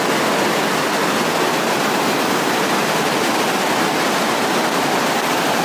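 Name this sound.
waterfall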